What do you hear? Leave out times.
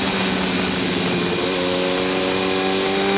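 2014 BMW S1000RR inline-four superbike engine heard from onboard at speed.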